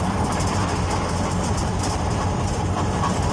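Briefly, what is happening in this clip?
GMCU-15 diesel locomotive running steadily with a deep engine drone, its wheels rolling over the rails with light clickety-clack.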